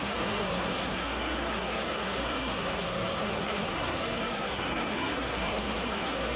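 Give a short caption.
Steady running of heavy concrete-plant machinery: a ready-mix truck's diesel engine and turning drum beside the batch plant's rotating central mixer drum, an even mechanical drone at a constant level.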